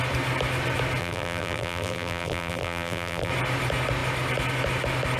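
Steady low electrical hum and hiss with faint, light ticks a few times a second, from a stylus tapping on a tablet while handwriting.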